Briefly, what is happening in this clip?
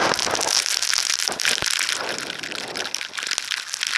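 Blizzard wind buffeting the camera microphone of a moving skier, with skis hissing and scraping over the snow.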